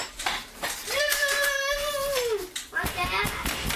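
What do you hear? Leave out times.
A young child's voice.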